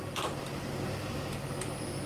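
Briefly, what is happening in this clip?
Steady low hum.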